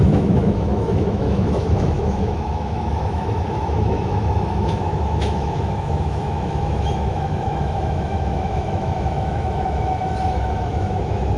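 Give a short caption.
Kawasaki Heavy Industries C151 metro train heard from inside the car while it runs between stations: a steady rumble of wheels on rail and car body.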